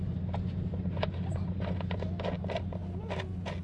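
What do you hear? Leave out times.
A vehicle engine idling steadily, with scattered small clicks and knocks from hands fitting a boat's hull drain plug and unhooking the metal hooks of a transom tie-down strap.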